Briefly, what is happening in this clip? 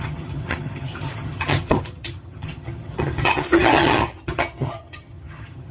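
Kitchen handling sounds: scattered knocks and clinks of doors, dishes and utensils.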